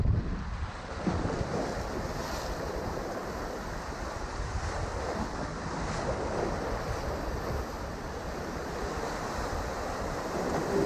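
Surf washing and splashing against the jetty's rocks, with wind buffeting the microphone. Near the end a steady tone sounds for about two seconds.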